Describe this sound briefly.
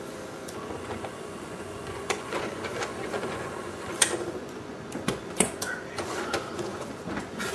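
Scattered clicks, knocks and rattles of plastic and metal parts as the opened Sony Laserdisc player's mechanism and clamper bar are handled.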